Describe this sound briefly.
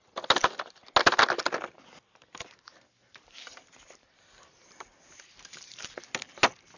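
A 100-foot roll of inch-and-a-quarter black polyethylene water line being unrolled and dragged over dirt and grass, heard as irregular noisy bursts and knocks.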